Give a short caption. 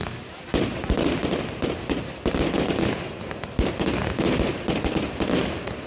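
Consumer firework batteries firing.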